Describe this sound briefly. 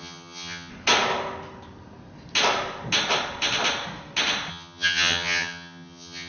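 A series of irregular metallic clanks and knocks, about a dozen sharp strikes, some with a short ringing tail, as the heavy 1969 Kozelsky equatorial telescope mount is shifted and swung on its hoist.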